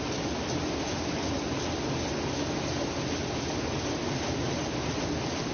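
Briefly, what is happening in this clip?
Rapier weaving looms running at full speed: a loud, steady, dense mechanical clatter that does not let up.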